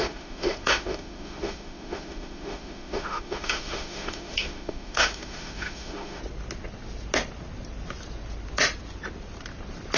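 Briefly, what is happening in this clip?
Close-up handling of a small blue case: scattered sharp clicks and taps.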